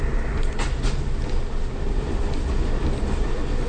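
A moving train heard from inside a passenger coach: a steady low rumble of the wheels running on the rails, with a couple of faint clicks.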